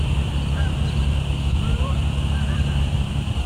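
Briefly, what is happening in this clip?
Many short overlapping bird calls, a distant flock calling, over a steady high-pitched drone.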